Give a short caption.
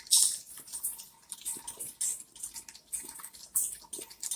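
A French bulldog lapping water from a bowl: a faint, uneven run of wet tongue-laps and small splashes.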